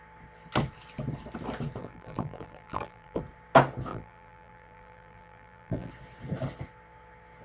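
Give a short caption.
Hands handling trading cards, card packs and a cardboard box on a tabletop: irregular clicks, taps and rustles of differing loudness, with no steady rhythm.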